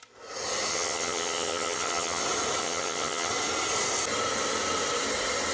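Handheld hair dryer blowing, coming up to speed in the first half second and then running steadily, a rush of air with a faint whine in it.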